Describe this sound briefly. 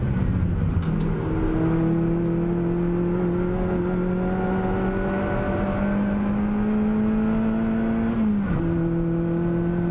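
Lotus Elise Cup R S3's engine under hard acceleration, heard from inside the cabin. Its pitch climbs slowly through long pulls and drops sharply at each gear change.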